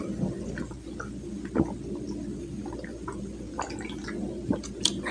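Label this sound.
drinking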